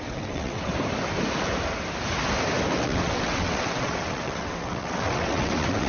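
Ocean surf washing up on a sandy beach, waves rushing in and breaking. The wash swells about two seconds in and again near the end.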